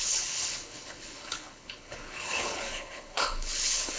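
Stylus scoring cardstock along the grooves of a Simply Scored scoring board, a soft scraping in faint stretches, with one sharp tap near the end.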